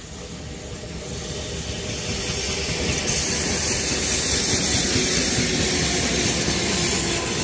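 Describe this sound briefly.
Two coupled diesel locomotives running as a light-engine train pass along the rails.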